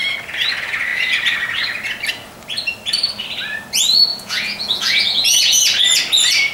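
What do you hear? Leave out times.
Several male domestic canaries singing at once, long runs of rapid trills and chirps overlapping one another.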